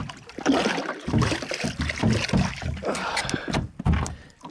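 Irregular thumps and knocks on a small skiff's deck and hull as the angler moves about bringing a redfish aboard on the line.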